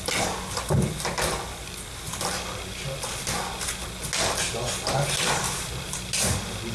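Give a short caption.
Irregular sharp slaps and taps of bare hands striking and parrying bodies and arms during light sparring, with bare feet shuffling on foam mats.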